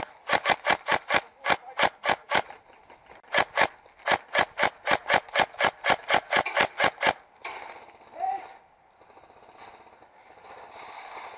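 WE Katana M4 airsoft electric rifle firing rapid single shots, about four or five a second, in two strings with a short pause about two and a half seconds in. The shooting stops about seven and a half seconds in.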